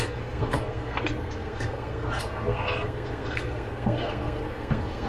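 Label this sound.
utensil on pot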